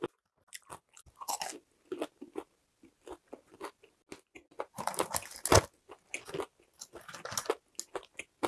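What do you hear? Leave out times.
Crunching and chewing of crispy-coated boneless fried chicken. A few loud crunching bites stand out.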